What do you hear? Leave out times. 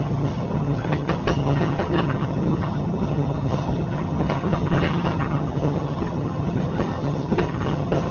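A train rolling along the track: a steady rumble with frequent irregular clicks and knocks from the wheels and cars.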